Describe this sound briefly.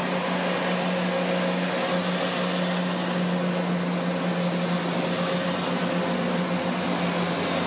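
Class 168 'Clubman' diesel multiple unit's underfloor diesel engines running with a steady drone and hiss as the train moves along the platform.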